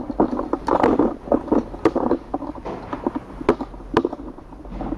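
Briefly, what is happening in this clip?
Handling noise from a light aluminium camera tripod and the filming camera being moved about.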